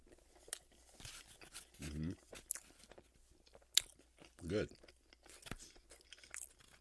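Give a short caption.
Close-miked chewing of a soft, hot, gooey Cinnabon roll, with many small wet mouth clicks and lip smacks.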